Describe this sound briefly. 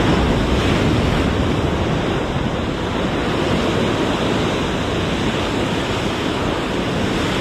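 Ocean surf surging and breaking against the rocks of a jetty, with wind on the microphone.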